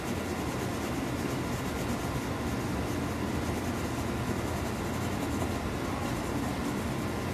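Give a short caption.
Colored pencil shading on paper at an even pace.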